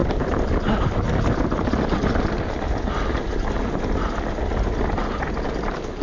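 Mountain bike riding down a dirt trail: a steady rumble of tyres on dirt and wind on the microphone, with small rattles and clicks throughout.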